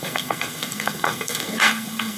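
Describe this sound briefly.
Hands working at an action figure's plastic packaging and twist ties: scattered light clicks and crinkles.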